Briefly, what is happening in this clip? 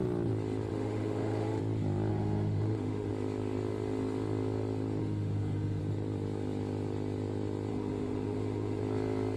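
Yamaha R15 V3's 155 cc single-cylinder engine through an aftermarket R9 racing exhaust, heard from the bike while riding.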